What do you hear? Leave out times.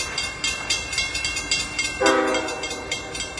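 Diesel freight locomotive air horn sounding a series of blasts, mostly long.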